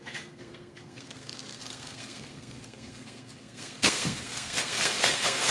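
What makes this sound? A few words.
plastic packaging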